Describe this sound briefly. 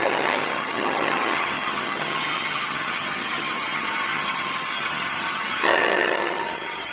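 Gantry drilling machine running steadily as its spindles drill steel plate under coolant spray, a continuous high-pitched whine over a broad machine-shop noise.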